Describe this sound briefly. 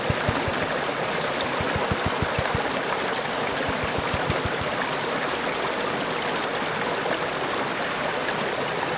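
Small woodland creek running steadily, faint.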